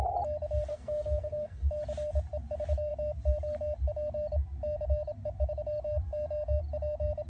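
Morse code (CW) from a ham-radio HF transceiver's speaker: a single tone of about 600 Hz keyed in dots and dashes for about seven seconds. Before and after it the receiver's narrow-filtered band hiss is heard, and the hiss drops out while the code is sent.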